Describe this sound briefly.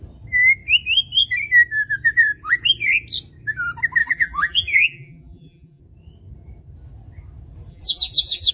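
White-rumped shama singing.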